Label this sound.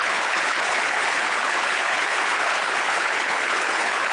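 audience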